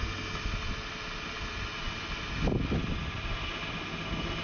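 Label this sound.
power tool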